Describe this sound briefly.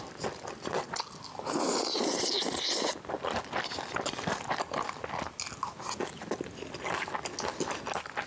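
Close-miked chewing and crunching of a mouthful of chilled pigs' feet salad, crisp julienned vegetables with chewy pork and glass noodles, a steady run of small wet crunches.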